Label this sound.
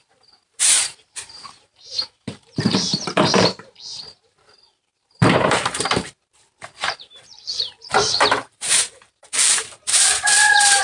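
broom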